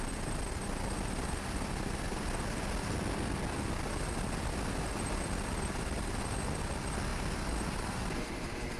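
Steady wind rush buffeting the microphone of a motorcycle riding at road speed, with the bike's running noise beneath it.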